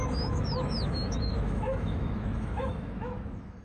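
Morning outdoor ambience: small birds chirping in quick descending whistled notes, with a dog barking in the distance about six times, over a low steady background rumble. The ambience fades out at the end.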